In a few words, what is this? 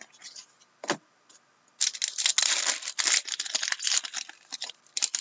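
card pack wrapper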